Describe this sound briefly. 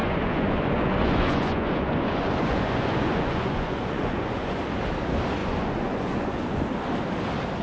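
Whitewater river rapids rushing steadily, with wind buffeting the microphone.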